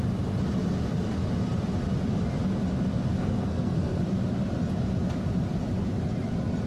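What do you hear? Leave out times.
Steady airliner cabin noise inside a parked Boeing 737-700: an even rush of air with a low hum.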